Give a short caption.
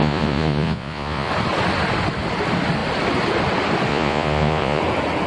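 Mountain stream rushing over rocks beneath a wooden footbridge, a steady loud hiss of white water, with gusting wind buffeting the microphone.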